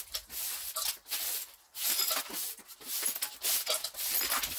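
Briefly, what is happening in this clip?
Pigs rooting and chewing at debris: irregular knocks and crunches.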